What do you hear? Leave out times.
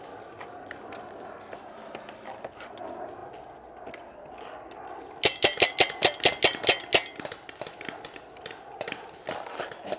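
Paintball markers firing: scattered single pops.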